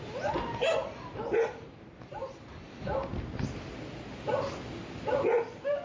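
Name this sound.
dog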